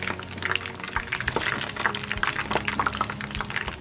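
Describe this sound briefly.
Changsha stinky tofu blocks frying in hot oil in a pan: a dense, steady sizzle of small crackling pops.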